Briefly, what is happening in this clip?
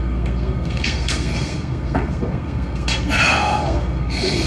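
A man breathing hard while catching his breath between exercise sets: a few short sharp sniffs.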